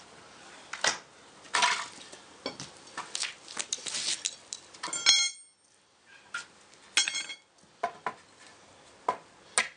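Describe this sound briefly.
Claw hammer striking a pallet base board and its nails in fast runs of sharp blows.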